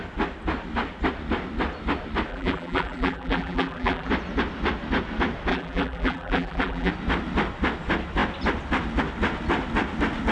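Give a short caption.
Steam locomotive working a train.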